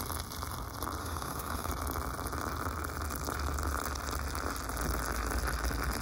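A thin stream of water poured into a cast-iron teapot's mesh infuser basket, splashing steadily onto dried herbs and rose buds; the pouring stops near the end.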